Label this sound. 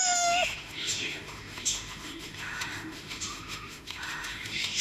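kitten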